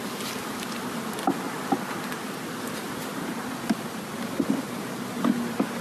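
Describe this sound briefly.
Honeybees buzzing steadily around an open hive, with about half a dozen sharp wooden knocks and clicks as frames are lifted and handled in the hive box.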